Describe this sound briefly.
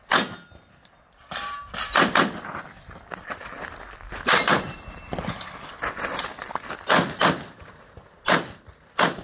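Pistol shots.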